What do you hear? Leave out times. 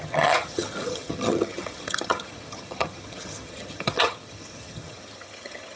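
Hands handling a leather football boot with screw-in studs: rustling and scattered clicks and knocks.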